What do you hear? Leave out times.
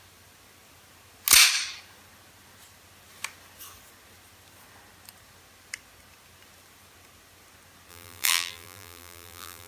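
A Beretta 92FS pistol being worked by hand, giving a few sharp metallic clacks.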